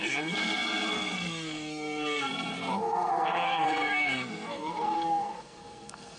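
A red deer stag gives a long, deep rutting roar in two surges, the second louder. It breaks off about a second before the end.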